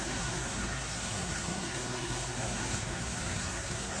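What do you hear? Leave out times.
The engine of an Argo amphibious eight-wheel ATV running steadily as it pushes through deep mud.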